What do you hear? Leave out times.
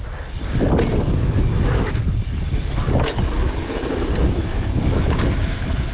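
Wind buffeting an action camera's microphone as a mountain bike rides fast down a dirt trail and over dirt jumps, a steady low rumble with frequent sharp knocks and rattles from the bike and tyres on the dirt.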